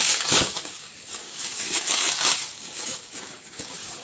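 Toy packaging rustling and crinkling as it is handled, in quick irregular bursts, loudest just at the start and again around two seconds in.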